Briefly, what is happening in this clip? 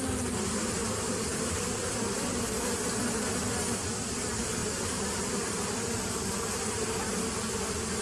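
Honey bees buzzing as they fly in and out of the entrance of a nuc hive: a steady, continuous hum of many wings.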